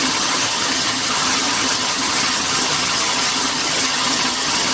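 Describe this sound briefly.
Large vertical band sawmill running, its blade sawing lengthwise through a big log.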